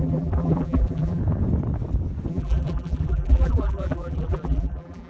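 Strong wind buffeting the microphone aboard a small boat on a choppy sea, a loud, ragged rumble with brief snatches of voices. It drops away abruptly near the end.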